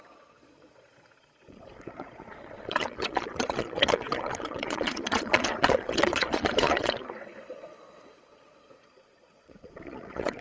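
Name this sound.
scuba regulator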